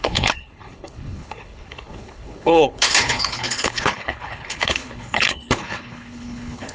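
Metallic clicks and clinks of a shotgun being handled and loaded, a short shouted call a little under two and a half seconds in, then a sharp shotgun shot at a flying clay target about three and a half seconds in, followed by more sharp cracks.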